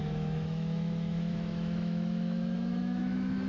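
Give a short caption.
Kawasaki Ninja sportbike engine at speed on a track, heard from onboard.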